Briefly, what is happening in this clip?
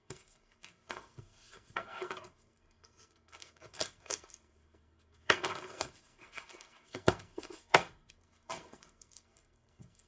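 Hands handling trading-card packaging on a desk: a cardboard card box and card holders being moved and opened.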